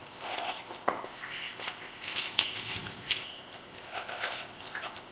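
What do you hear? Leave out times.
Fresh spinach leaves crinkling and crunching as they are handled and pressed into the plastic feed chute of a manual juicer. Scattered clicks of plastic and crockery come through.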